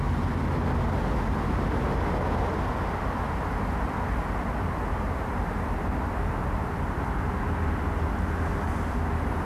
Limerick City, Co. Limerick, Ireland - Western entrance to Ted Russel Park
waiting for World Listeners in Limerick to arrive. Road traffic noise from Condell road, propeller aircraft, industrial noise from across River Shannon.
18 July 2014, 13:40